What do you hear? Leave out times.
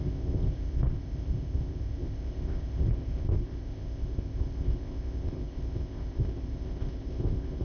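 Car cabin noise while driving slowly over a snow-covered street: a steady low rumble from the tyres and engine, with a faint even hum and a few light clicks.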